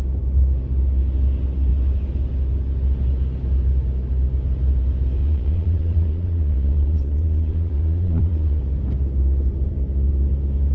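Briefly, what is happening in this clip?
Car interior noise while driving: a steady, low engine and tyre rumble, with a few faint knocks.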